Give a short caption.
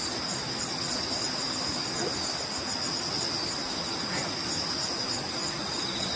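Chorus of night insects calling.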